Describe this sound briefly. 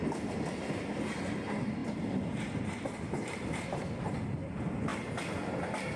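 Pakistan Railways Tezgam Express passenger coaches running along the track, heard from outside the coach side: a loud, steady rolling rumble of wheels on rails with frequent irregular clicks and clatter over the rail joints.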